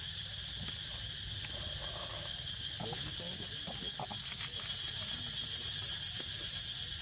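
Steady, high-pitched chorus of insects, with a couple of faint short calls about three and four seconds in.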